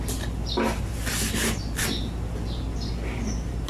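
Airtight plastic food container being handled: a few clicks and rustles from its lid, ending in a sharper plastic knock just before the end.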